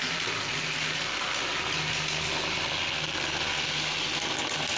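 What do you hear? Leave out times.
N scale model train running along the track: a steady whir from the locomotive's motor and wheels.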